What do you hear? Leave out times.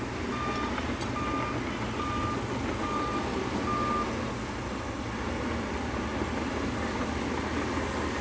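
Diesel dump truck driving past with its engine running loud.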